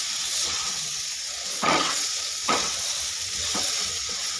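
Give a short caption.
Sevai (vermicelli) frying in a metal kadai while a metal spatula stirs it, with a light sizzle and a few sharp clinks of the spatula against the pan.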